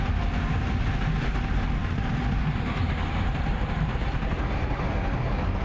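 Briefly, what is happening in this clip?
Steady road and engine noise heard inside a vehicle travelling at highway speed: a loud, even low rumble with tyre hiss and a faint steady whine.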